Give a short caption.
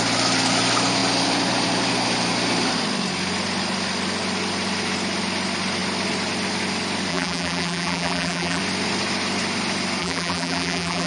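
Yanmar JAC-18 tractor's 18 hp three-cylinder diesel engine running steadily as the small crawler tractor moves.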